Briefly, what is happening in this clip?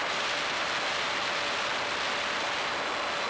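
Model airplane's motor and propeller running at a constant pitch, picked up by a camera on the airframe, under loud, steady rushing wind noise.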